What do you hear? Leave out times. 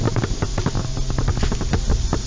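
Footsteps and knocks of a handheld camera being carried, a run of irregular sharp clicks over a low steady hum.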